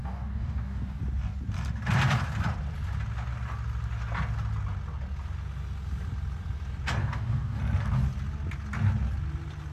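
An L&T-Komatsu PC200 excavator's diesel engine runs steadily under hydraulic load as the bucket digs into a rocky earth bank. A loud short scrape of rock and soil comes about one and a half seconds in, with smaller ones later.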